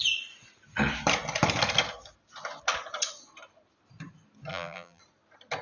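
Short high chirps from caged small parrots, with a clattering rattle of cage or nest-box handling about half a second in.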